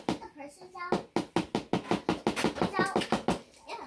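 A rapid, even run of sharp taps or knocks, about six a second, with a high child's voice sounding over it in short bits.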